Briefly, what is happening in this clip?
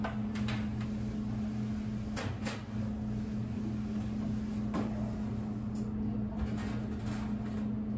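Steady low machine hum with irregular knocks, clicks and clatter of work in a bakery kitchen.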